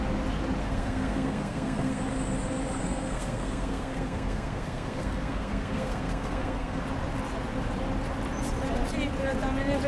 Soundscapes > Urban
City center street - Turin
Evening recording of a street in the center of Turin, with vehicles and people passing in the background. Recorded with a Zoom h1essential.